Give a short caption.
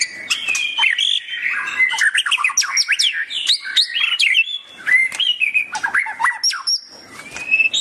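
White-rumped shama (murai batu) singing in full voice: a long, varied run of rich whistles, quick trills and chattering notes, with a few brief pauses.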